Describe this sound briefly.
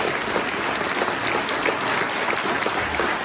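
Audience applauding.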